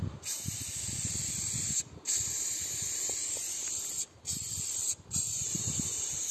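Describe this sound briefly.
Aerosol spray paint cans hissing in repeated bursts, broken by many short pauses.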